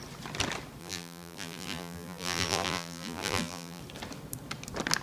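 Thin plastic bag crinkling in irregular bursts of crackles as a cat shifts and paws at it from inside.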